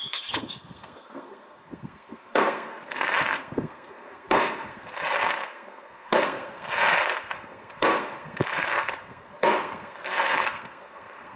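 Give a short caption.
Fireworks display.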